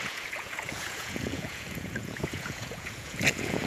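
Wind buffeting the microphone in gusts over small waves lapping in shallow water, with one brief sharp sound about three and a half seconds in.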